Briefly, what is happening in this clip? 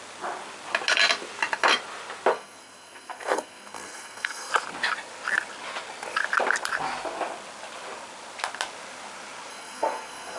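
Irregular clicks, taps and rustles of a metal-rimmed elevator push button being handled and turned in the hand.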